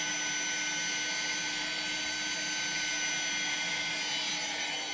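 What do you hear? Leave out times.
BLACK+DECKER cordless hand vacuum with a crevice tool running with a steady motor whine.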